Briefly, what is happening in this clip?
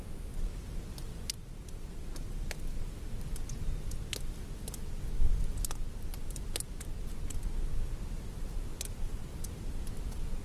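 Outdoor mountain ambience.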